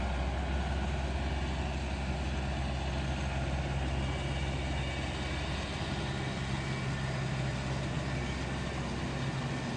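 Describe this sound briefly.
Diesel farm tractor engine running steadily, together with the clatter of harvesting machinery.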